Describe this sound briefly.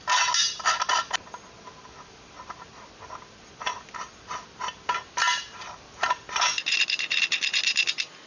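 Small metal parts of a chain grinder being handled and fitted together by hand on a steel table: clinks, clicks and rattles in irregular bursts.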